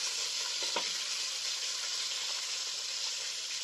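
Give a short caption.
Pieces of raw meat sizzling as they fry in a hot aluminium pot on a camping gas stove.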